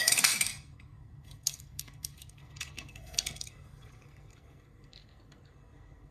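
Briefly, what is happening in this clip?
A plastic toy army missile-launcher truck being picked up and handled.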